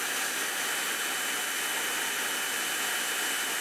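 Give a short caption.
A metal lathe turns a camshaft.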